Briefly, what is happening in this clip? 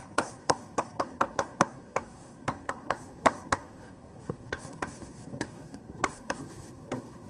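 Chalk on a blackboard as equations are written.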